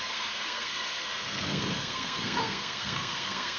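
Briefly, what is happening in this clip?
Floured pork liver deep-frying in hot oil in a wok: a steady sizzling hiss.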